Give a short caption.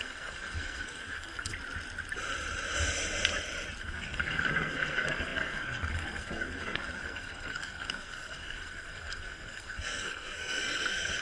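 Underwater audio from a diver's camera: a steady muffled hiss with a constant tone.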